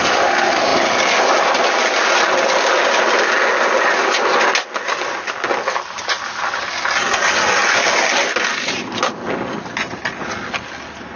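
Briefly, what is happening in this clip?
Skateboard wheels rolling over rough pavement, with several sharp knocks along the way.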